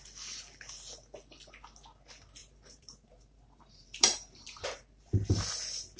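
Close-up eating sounds: wet squishing of rice and curry being mixed by hand, with chewing and lip smacks. There are a few sharp clicks about four seconds in, and a run of louder wet smacks near the end.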